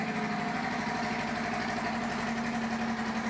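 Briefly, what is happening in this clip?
2019 Honda Rebel 500's 471 cc parallel-twin engine, fitted with an aftermarket exhaust, idling steadily.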